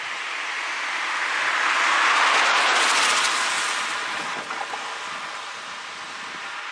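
A car driving past close by, its tyre noise swelling to a peak about two and a half seconds in and then fading as it drives away. A few short knocks come about four and a half seconds in as its wheels cross the rails. All of this is over a steady background hiss.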